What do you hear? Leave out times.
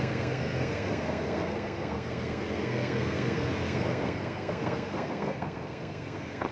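Yamaha XMAX300 scooter's single-cylinder four-stroke engine running through a PR2 aftermarket exhaust as it is ridden along the street.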